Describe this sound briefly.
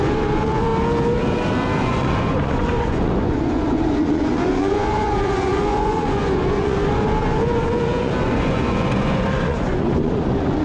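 Winged dirt sprint car's V8 engine heard from onboard at racing speed, its pitch climbing on the straights and dropping as the driver backs off into the turns, several times over, with a steady rush of wind and road noise underneath.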